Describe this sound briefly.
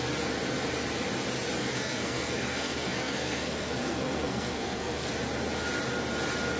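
Timber cut-off saw line machinery running.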